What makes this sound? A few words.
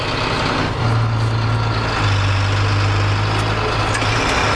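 tractor engine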